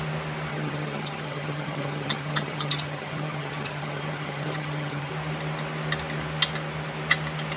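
Light metallic clicks and taps of pliers working at a chainsaw's muffler and bolts, a few sharp ticks scattered through, the loudest three in the second half. A steady low hum runs underneath.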